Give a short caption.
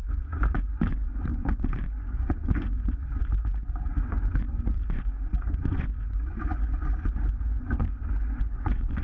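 Rowing shell under way: a steady rush of water along the hull and wind on the microphone.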